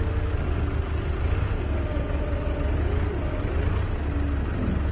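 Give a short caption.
An engine running steadily, with a strong low drone and a mid-pitched hum that wavers slightly in pitch a few times.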